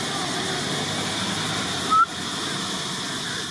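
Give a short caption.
Steady outdoor background noise: an even high-pitched hiss over a low rumble.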